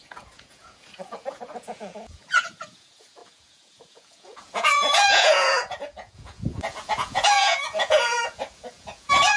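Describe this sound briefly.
Flock of domestic chickens clucking, short calls repeating through the first part.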